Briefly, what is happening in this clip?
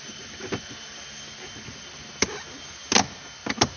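Plastic trim of a Toyota C-HR's centre console clicking and knocking as it is pressed by hand into its clips: a few single sharp clicks.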